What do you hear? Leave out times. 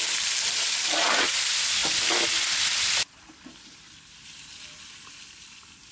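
Food sizzling as it fries in hot oil in a pan.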